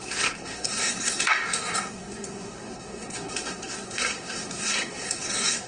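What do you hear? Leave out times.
Chef's knife slicing through a white onion into rings on a wooden cutting board.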